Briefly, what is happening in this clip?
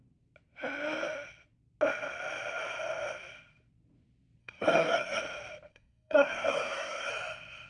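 A dying person's last breaths.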